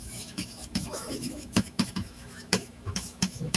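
Chalk tapping and scratching on a blackboard as words are written: a faint run of short, irregular taps.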